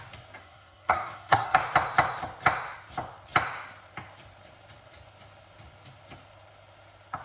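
A quick run of about nine sharp knocks from a kitchen utensil at work, coming in a cluster over about three seconds, then a few faint ticks and one last knock near the end.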